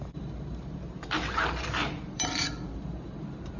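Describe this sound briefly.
A slotted spoon stirring vegetables in gravy in a kadai, scraping and knocking against the pan several times, with a couple of short clinks, over a low steady hum.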